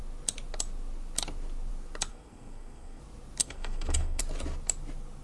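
Irregular clicks of a computer mouse and keyboard, a dozen or so sharp clicks at uneven intervals, with a couple of dull low thumps about three and a half seconds in.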